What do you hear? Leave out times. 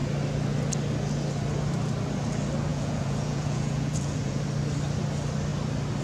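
A steady low hum, like a motor running, over constant background noise.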